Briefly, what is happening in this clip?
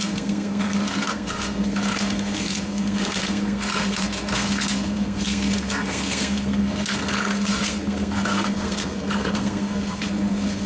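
Scissors cutting through three stacked sheets of parchment paper: a long run of short, irregular snips with crisp paper rustling, over a steady low hum.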